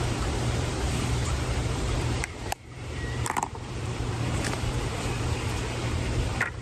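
Steady outdoor background noise with a low rumble. A few small clicks and taps come about two and a half to three and a half seconds in and again about six and a half seconds in.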